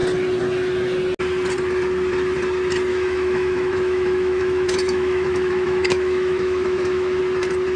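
Steady machine hum holding one constant tone, with a few faint clinks of scrap metal parts being handled. The sound cuts out for an instant about a second in.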